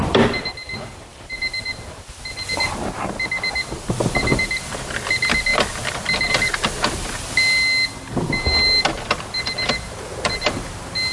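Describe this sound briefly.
A 2000 Honda Civic's warning chime beeping in a steady run of short, high, even beeps while the ignition key is cycled on and off to prime the fuel system, with scattered clicks.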